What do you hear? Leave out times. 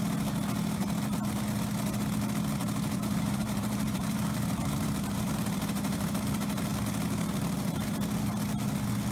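Supercharged V8 of a front-engine dragster, up on wheel stands for a warm-up, idling steadily and loudly.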